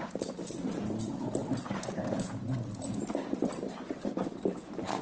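Small dogs play-fighting: scuffling, with many sharp clicks of claws and paws on the floor and a few short, low dog noises.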